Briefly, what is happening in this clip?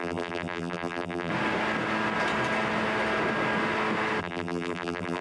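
Running sound inside a JR East 107 series electric train's motor car, KuMoHa 107-115: the MT54 traction motors and gears hum in steady tones over the wheels' noise on the rails, at an even speed.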